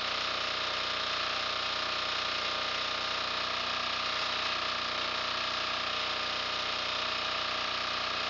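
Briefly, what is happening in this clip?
Air-cooled single-cylinder KOOP diesel engine running steadily on a log splitter, driving its two-stage hydraulic pump, with wood cracking as logs are split on the beam.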